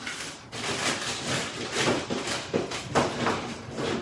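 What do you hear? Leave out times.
Irregular clicks, knocks and rustling of things being handled and moved about in a kitchen.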